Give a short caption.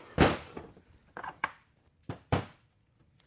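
Metal transfer case parts and hand tools being picked up, moved and set down on a metal workbench: irregular clanks and thunks.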